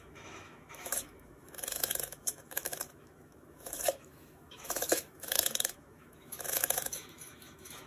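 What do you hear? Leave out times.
White Java sparrow bathing in a small plastic bird bath, splashing water and flicking its wings.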